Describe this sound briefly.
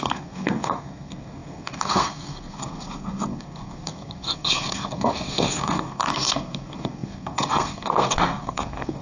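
Pages of a thin paperback picture book being turned and pressed flat by hand: a run of short paper swishes and rustles.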